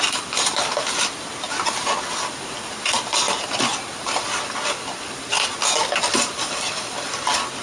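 Handheld Crop-A-Dial hole punch clicking as it punches holes through cardstock. Small groups of sharp clicks come a few seconds apart as it moves from tab to tab, with paper handled between them.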